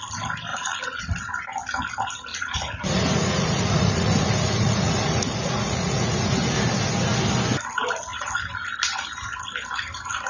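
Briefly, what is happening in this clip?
Pot of beef ribs boiling hard on a gas stove: a fine crackle of bubbling.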